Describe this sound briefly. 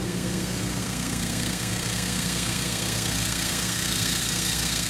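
MTD snowblower with a Tecumseh engine running steadily under load while its auger and chute throw heavy wet snow.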